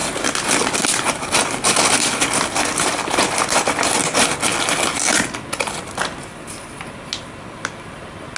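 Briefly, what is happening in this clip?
Foil-lined bag of Ottotto snacks crinkling as fingers rummage through the small crunchy pieces inside, in long bursts of crackly rustling.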